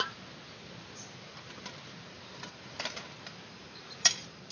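Camping cook gear handled and set down in dry grass: a few light clicks, then one sharp clack about four seconds in as a camping cook pot is put down beside a gas canister, and a smaller click just after.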